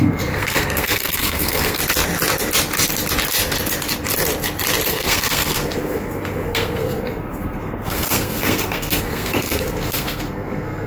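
Clear plastic packaging, a thin bag and a blister tray, crinkling and clicking as hands handle it, with small hard plastic parts clicking. Dense rustling for the first half, then scattered clicks that stop shortly before the end.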